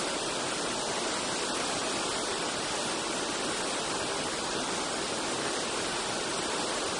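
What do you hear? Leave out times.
Steady, even rush of a river in flood.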